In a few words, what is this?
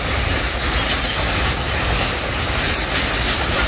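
freight train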